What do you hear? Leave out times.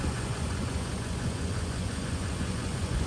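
Duramax LBZ 6.6 L V8 turbodiesel idling steadily, heard up close with the hood open.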